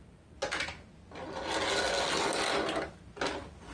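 Toy car whirring for about two seconds, growing louder and then dropping away, after a short clatter about half a second in and before a brief knock near the end.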